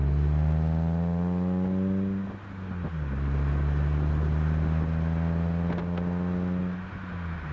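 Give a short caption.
Toyota Echo's 1.5-litre four-cylinder heard through a Scion xA TRD axle-back muffler.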